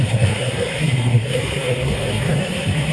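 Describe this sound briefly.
A competition car's engine driven hard around a race circuit. It rises in pitch and drops back several times, with brief lulls at the gear changes, over steady wind noise.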